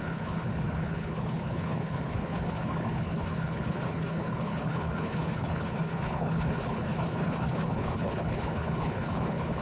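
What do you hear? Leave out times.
Heavy diesel farm machinery running steadily at close range, a loud, even drone with a steady low hum that does not change in pitch. It starts and cuts off suddenly.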